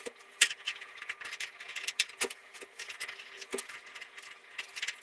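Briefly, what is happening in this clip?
Light, irregular clicks and rattles of small metal and plastic parts being handled with gloved hands, over a faint steady hum.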